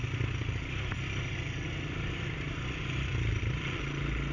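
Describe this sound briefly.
Honda ATV engine running steadily under way on a trail ride: a low, even engine rumble with a constant rush of noise over it.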